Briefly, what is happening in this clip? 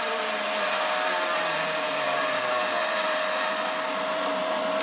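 A bench-mounted electric cutting tool machining cherry barrel staves, with a shop vacuum on its dust hose; the motor tones drop in pitch under load and steady out.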